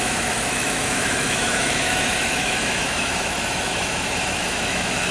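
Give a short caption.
Marine diesel generator set and engine-room machinery running steadily in a yacht's engine room, a constant dense drone with no changes.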